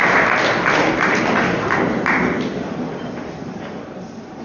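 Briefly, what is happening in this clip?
Audience applauding.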